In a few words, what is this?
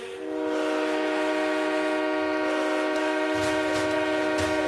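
goal horn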